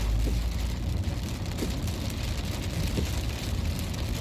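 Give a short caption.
Heavy rain falling on a car's windscreen and body, heard from inside the cabin, over a steady low rumble of the car and its tyres on the wet road.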